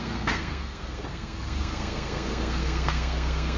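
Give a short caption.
Forklift engine running while the forklift moves a load, its engine speed shifting a few times, with a few sharp clanks from the mast and load.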